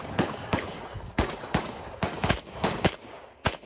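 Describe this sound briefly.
Single-stack pistol fired rapidly through a USPSA stage, about twenty shots in quick pairs and singles.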